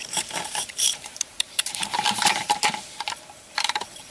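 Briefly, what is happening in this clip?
Irregular clicks, taps and crinkling of a plastic bottle and bamboo sticks being handled and fitted together.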